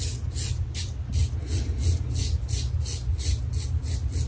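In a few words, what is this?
razor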